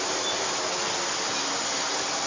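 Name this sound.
hiss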